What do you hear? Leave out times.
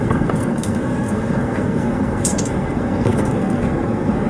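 Steady hum of a BMW 528i's heater blower fan running on high, with green coolant pouring and dripping into the radiator filler neck while the cooling system is bled.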